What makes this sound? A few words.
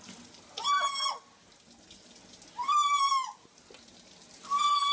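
parrot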